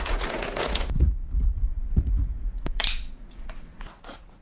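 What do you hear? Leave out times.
Brown kraft paper wrapping being handled, slit open at the tape and pulled off a stretched canvas print: irregular bursts of rustling, crinkling and tearing paper.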